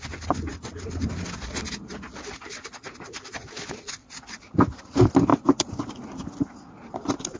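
Tissue paper rubbing on a blender motor's armature as it is wiped clean, then a quick run of clicks and knocks from the plastic motor parts being handled, loudest about five seconds in, with a few more clicks near the end.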